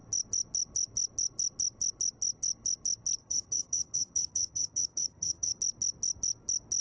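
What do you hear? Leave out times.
A male field cricket singing with its forewings raised.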